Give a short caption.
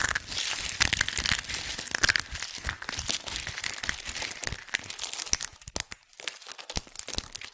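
Brittle, dried black soap pieces crushed and crumbled in the hands: dense crackling crunches.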